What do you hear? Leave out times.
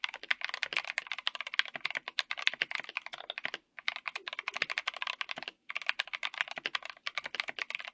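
Fast typing on a mechanical keyboard with stock, factory-lubed Gateron Oil King linear switches, Maxkey SA Black double-shot ABS keycaps, an FR4 plate and a Tofu60 aluminium case: a dense, continuous stream of key strikes.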